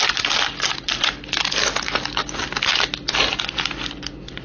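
Thin clear plastic parts bag of a Mega Construx kit crinkling and crackling as it is squeezed and pulled at to open it, busiest in the first half and dying away near the end.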